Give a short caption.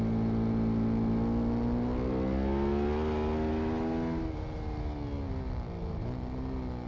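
KTM 1190 Adventure's V-twin with aftermarket Arrow exhaust headers, under hard acceleration and deceleration on track. The revs climb and fall again and again through the gears.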